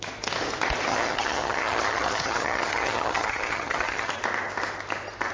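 A roomful of people applauding, starting a moment in and dying away near the end.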